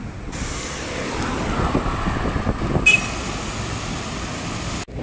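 Road traffic heard from a moving bicycle: passing cars and a low wind rumble on the microphone. A brief high-pitched sound cuts through about two and a half seconds in.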